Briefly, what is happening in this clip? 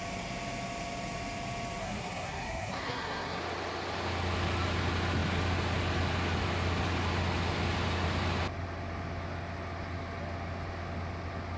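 Vehicle engines idling, a steady drone with a broad hiss.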